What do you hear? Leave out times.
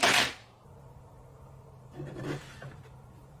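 Dozens of glass marbles rolling and clattering down wavy grooved wooden tracks and tumbling into a toy truck's bin, a dense rattle of many small clicks. It comes in bursts.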